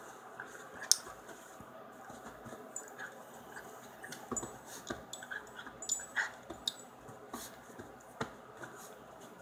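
A small curly-coated dog at play with a toy held in a hand: scattered sharp clicks and scuffles as it snaps and mouths at the toy.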